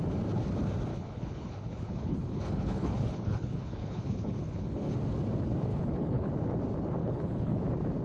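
Loud wind buffeting the microphone held out of a moving passenger train, a steady low rush with the train's running noise underneath.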